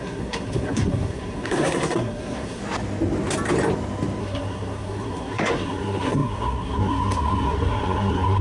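Cab of an X31 Øresundståg electric train at a standstill: scattered clicks and knocks, then a steady high tone from about halfway through, over a low hum that grows louder near the end.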